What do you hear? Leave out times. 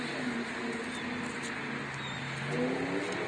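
Labrador retriever howling: two long, wavering howls.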